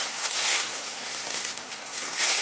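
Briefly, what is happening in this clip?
Crinkly wrapping material being handled, in several bouts of crinkling and rustling.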